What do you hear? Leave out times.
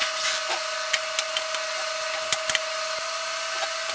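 Trays of frozen food being loaded onto the shelves of a Harvest Right freeze dryer's chamber: a series of short clicks and knocks over a steady machine hum with a thin whine.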